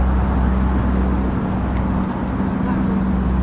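A vehicle engine running steadily with a low, even hum over street noise, slowly getting a little louder.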